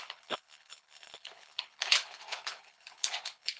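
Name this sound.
plastic bag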